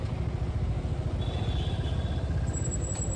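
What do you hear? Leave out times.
Road traffic with a steady rumble of engines and wind, and vehicle horns honking several times in short blasts.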